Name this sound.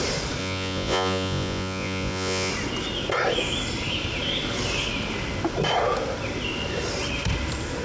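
kettlebell exercise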